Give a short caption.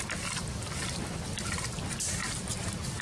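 Hands massaging a chopped garlic and chilli seasoning into raw pig heart and pork kidney: wet squishes and small irregular clicks as the meat is squeezed and turned.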